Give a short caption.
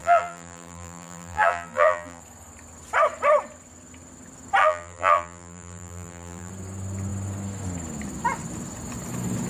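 A dog barking.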